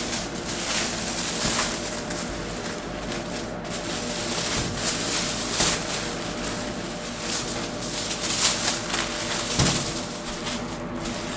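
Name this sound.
sizzling steak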